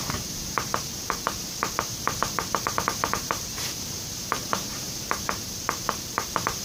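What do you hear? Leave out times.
Buttons of a handheld universal remote control clicking as they are pressed again and again to step through its code sets.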